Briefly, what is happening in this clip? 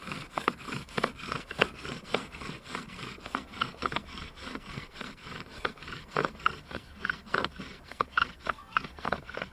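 Wooden bow drill working: the spindle is sawn back and forth in the hearth board, making a rhythmic scraping squeak with each stroke of the bow as friction builds toward an ember.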